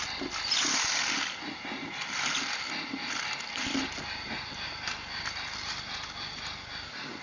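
Pull-back toy tram's spring motor whirring through its gears as the toy runs. It is loudest about half a second in and then fades as the spring unwinds.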